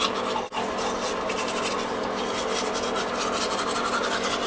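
Toothbrush scrubbing teeth with baking soda in fast, rhythmic scratchy strokes, with one brief break under a second in. The brushing is hard enough to redden and bleed the gums.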